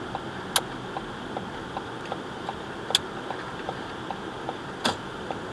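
A car's turn-signal indicator ticking steadily, about two and a half clicks a second, signalling a right turn. Three louder, sharper clicks come about a half, two and a half and four and a half seconds in.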